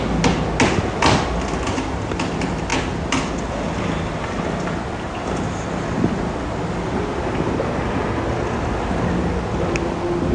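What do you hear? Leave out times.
Maine Coon kitten purring steadily close to the microphone while his father licks and grooms him.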